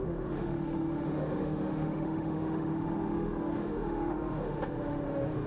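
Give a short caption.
Side-by-side UTV engine running steadily while driving a dirt trail, its pitch wavering up and down with the throttle.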